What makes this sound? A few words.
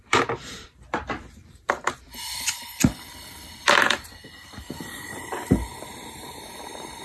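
torch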